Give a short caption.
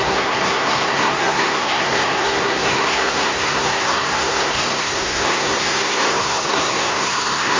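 Big Thunder Mountain Railroad mine-train roller coaster cars rumbling and clattering along the track, with a steady run of clicks.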